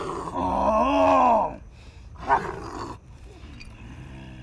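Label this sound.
man groaning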